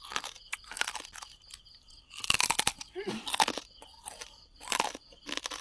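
Close-up crunching and chewing of crispy roast suckling-pig skin, in irregular bites, the loudest crunches about two and a half, three and a half and five seconds in. Crickets chirp faintly and steadily behind.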